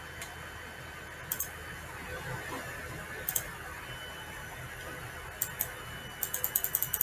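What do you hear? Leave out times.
Computer mouse clicking: a few separate clicks.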